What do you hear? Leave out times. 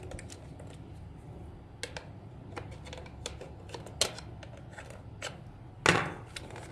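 Plastic toy shell being pried apart at its seam with a pry tool: irregular clicks, taps and scrapes of hard plastic.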